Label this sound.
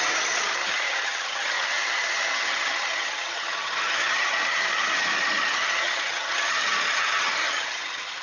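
reciprocating saw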